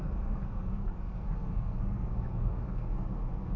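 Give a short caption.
Steady engine and road rumble inside a moving car, picked up by a dashcam microphone.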